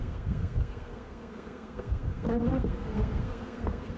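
A mass of honeybees buzzing steadily around an open hive as they are brushed off a box, with a brief louder sound about halfway through.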